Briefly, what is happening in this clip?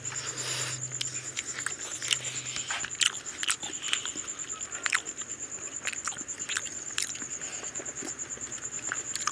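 People eating rice and mutton curry with their hands: irregular wet clicks and smacks of chewing and of fingers working through the rice. Behind it runs a steady high-pitched whine and a faint low hum.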